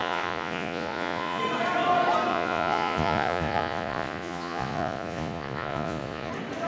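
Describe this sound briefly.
Spectators chattering in a school gym, with a basketball bouncing on the hardwood court a few times as a player readies a free throw.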